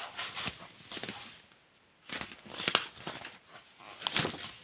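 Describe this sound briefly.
Paper pages of a picture book being handled and turned: several irregular bursts of rustling and crinkling, with a few light taps and short pauses between them.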